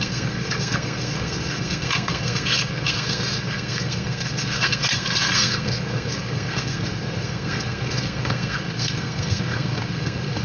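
Origami paper being folded and creased by hand: faint rustling and sliding of the sheet, with a few sharp crease clicks, the sharpest about four and a half seconds in.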